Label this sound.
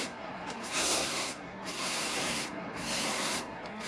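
spray paint can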